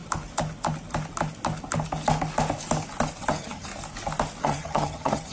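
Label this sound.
spoon and bowl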